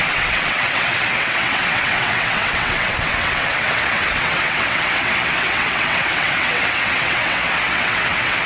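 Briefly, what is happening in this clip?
Small waterfall cascading over rock ledges: a steady rush of falling water.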